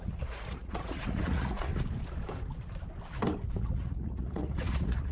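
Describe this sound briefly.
Wind rumbling on the microphone over water washing against an outrigger boat's hull.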